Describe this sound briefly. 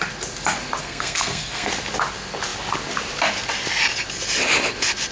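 Italian greyhound puppy playing with a plush toy.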